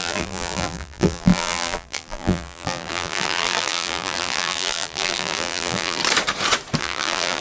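Crumpled brown kraft packing paper crinkling and rustling as hands dig through it and pull it out of a cardboard box, with a few sharp taps.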